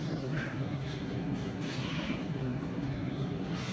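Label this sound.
marmoset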